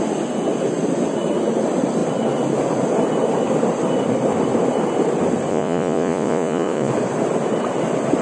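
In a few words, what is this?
stream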